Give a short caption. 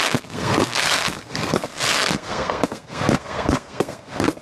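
Aerial fireworks going off at close range: a rapid, irregular string of sharp bangs from shots launching and shells bursting, with crackling and fizzing between them.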